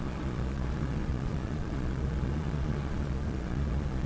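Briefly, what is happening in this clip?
A steady low rumble that stays even throughout, with no beat, voice or distinct events.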